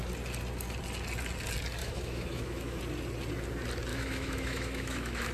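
A steady low rumble of background noise with a haze of hiss over it, and a faint held hum for a second or so near the end.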